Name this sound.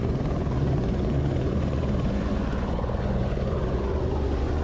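helicopter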